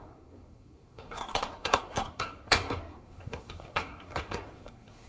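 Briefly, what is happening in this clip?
Metal spring clips on a direct-drive washer's cabinet being hooked onto the back panel and pushed down into place with a flathead screwdriver.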